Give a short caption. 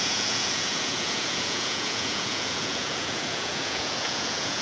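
Water spilling over a canal lock gate into the lock below, a steady rush.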